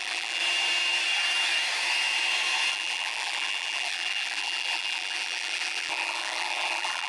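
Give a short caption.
A small handheld hair dryer, started on its low setting, runs with a steady whine and rush of air.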